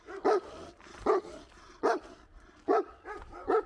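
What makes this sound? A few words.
dog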